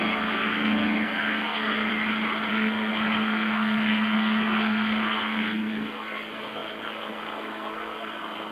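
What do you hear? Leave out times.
Greencut 3.5 kW three-phase petrol generator running steadily with an even, pitched hum.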